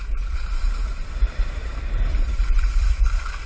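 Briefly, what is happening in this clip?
Wind buffeting the camera microphone on a downhill ski run: a heavy, uneven low rumble that swells and fades, over the hiss of the skis on snow. A faint, steady high whine runs underneath.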